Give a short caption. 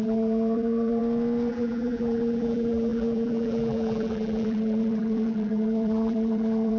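Kawasaki ZX-10R's inline-four engine running steadily at highway cruising speed, heard from the rider's seat over wind rush.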